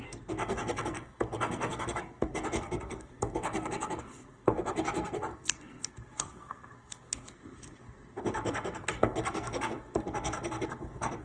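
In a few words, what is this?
scratch-off ticket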